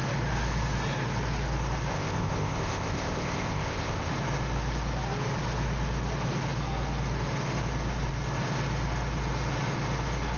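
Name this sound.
boat engine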